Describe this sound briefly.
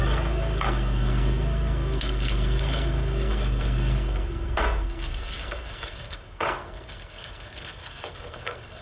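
Small metal bolts clinking and a plastic zip-top bag crinkling as they are handled.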